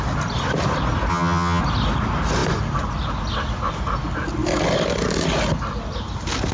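Cardboard shipping box being handled and opened: a few sharp knocks, and about five seconds in, a second of tearing or scraping as the box is worked open.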